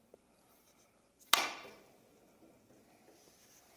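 A cue tip striking a carom billiard ball hard in one sharp crack about one and a half seconds in, with a short ringing tail.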